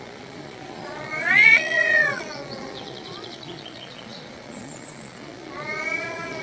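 Two male street cats caterwauling at each other in a territorial standoff. A loud yowl rises and falls about one and a half seconds in, and the orange tabby gives a second, quieter drawn-out yowl near the end.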